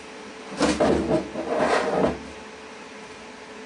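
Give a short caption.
Rustling and crinkling of packing paper and plastic wrap as a computer case is unpacked and handled, in irregular bursts.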